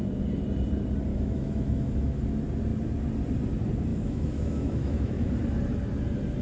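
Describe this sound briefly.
A car driving on a city road: steady engine and road rumble, the engine note drifting slowly up and down with speed.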